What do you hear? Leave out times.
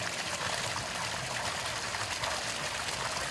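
Water pouring from a carved stone fountain spout and splashing into a stone basin.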